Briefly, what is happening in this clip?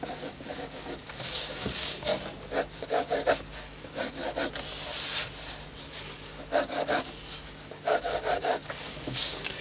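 Wooden graphite pencil scratching on paper in many short, quick strokes, with a few longer strokes now and then, as freehand construction lines are sketched.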